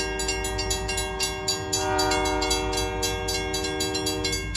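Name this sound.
train horn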